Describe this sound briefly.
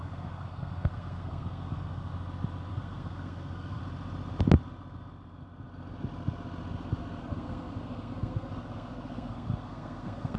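Log skidder's diesel engine running steadily.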